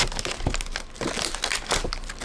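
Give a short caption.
Clear plastic film on a takeout pasta bowl crinkling and crackling irregularly as hands handle it and peel it off.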